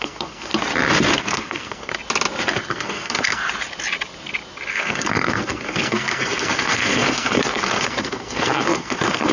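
Close handling noise of thin wire being twisted around sensor wiring at a dashboard opening: irregular rustling, scraping and small plastic clicks, with one brief louder sound about halfway through.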